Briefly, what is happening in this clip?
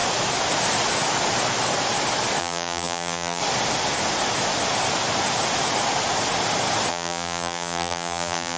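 Torrent of muddy floodwater rushing past close by: a steady, unbroken rush of water.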